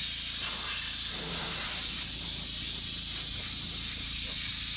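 Pressure washer wand blasting a high-pressure water jet onto a truck's greasy frame and engine bay: a loud, steady hiss of spray on metal, with a steady low hum underneath.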